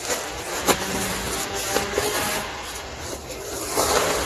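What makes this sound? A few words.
powder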